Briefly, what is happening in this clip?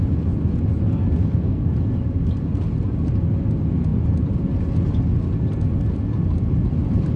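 The two IAE V2500 turbofans of an Airbus A320-232 at takeoff power, heard inside the cabin.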